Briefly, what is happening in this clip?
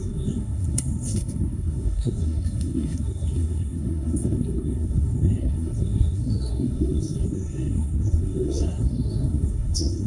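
Outdoor ambience: a steady low rumble with small birds chirping and tweeting now and then throughout.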